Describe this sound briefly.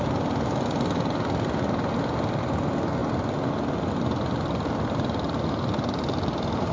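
Steady rumble of wind and surf mixed with the engines of motorised outrigger fishing boats running out through rough sea.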